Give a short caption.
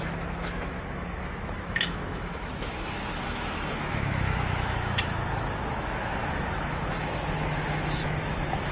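Steady background rumble with a handful of sharp clicks and taps from hand tools being handled.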